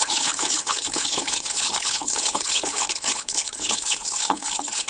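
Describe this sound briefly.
White plastic spoon stirring an olive-oil and paprika marinade in a stainless steel bowl: steady sloshing of the oil with many small clicks and scrapes of the spoon against the metal.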